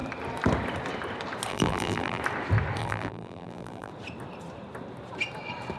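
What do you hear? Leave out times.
Table tennis ball being struck and bouncing: a few sharp clicks.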